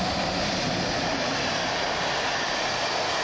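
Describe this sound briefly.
Electric-locomotive-hauled passenger trains passing at speed close to the track: a steady rushing rumble of wheels on rail.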